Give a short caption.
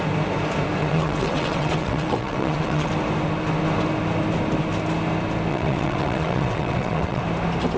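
Scania 9-litre six-cylinder turbocharged CNG engine and ZF five-speed automatic gearbox of a city bus, heard from inside the cabin while driving. The engine hum is steady.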